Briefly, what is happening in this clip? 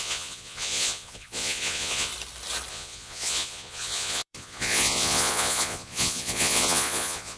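Dry fallen leaves crackling and rustling as hands rake and scrape through the leaf litter, in uneven bursts.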